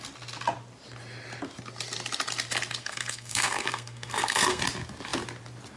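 Foil wrapper of a basketball trading-card pack being torn open and crinkled in the hands, the crackling building up and loudest about three and four seconds in.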